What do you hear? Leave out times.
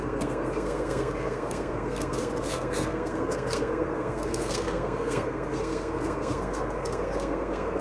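Crepe paper rustling and crinkling in short scratchy clicks as fingers squeeze and fluff it into a flower around a thin stick, over a steady background hum.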